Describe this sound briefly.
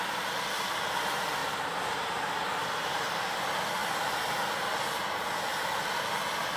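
Handheld MAPP-gas torch burning, its flame jet giving a loud, steady hiss as it is held against a piece of fire-resistant coated fabric.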